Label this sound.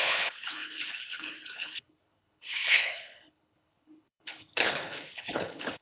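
cooking pan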